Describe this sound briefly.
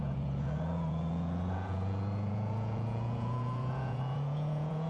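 Honda CB650F inline-four engine running under way.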